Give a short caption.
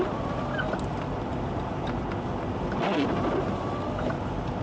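Steady car running noise heard inside the cabin while driving on a snowy road.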